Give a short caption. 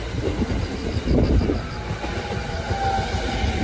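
Electric commuter train running along beside the platform: a steady wheel-and-rail rumble with a few loud clacks as wheels cross rail joints.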